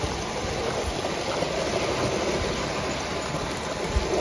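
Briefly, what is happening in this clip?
Gauge 1 model trains running along the track.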